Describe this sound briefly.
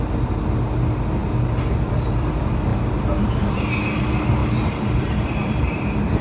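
Kanto Railway KiHa 2400 diesel railcar running, with a steady low rumble.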